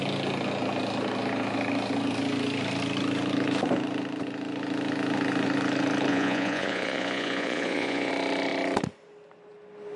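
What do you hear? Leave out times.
Mobile crane's diesel engine running steadily.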